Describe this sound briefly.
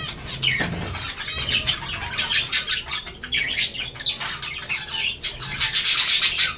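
A small flock of budgerigars chattering.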